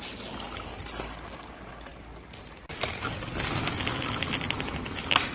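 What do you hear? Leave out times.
Skateboard wheels rolling on concrete with a steady rumble, broken by sharp clacks of the board hitting the concrete.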